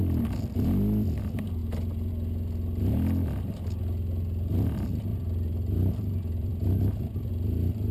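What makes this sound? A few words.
UTV engine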